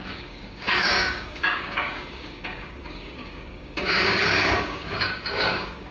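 Metal clunks and scraping as the steel body of a portable wood stove is handled and seated onto its metal legs: a knock about a second in, a longer scraping rattle around four seconds in, and a sharp click just before the end.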